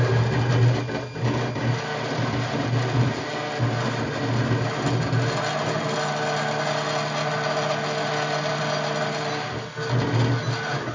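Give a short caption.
Anycubic i3 Mega 3D printer making an abnormal steady buzzing hum of several held tones.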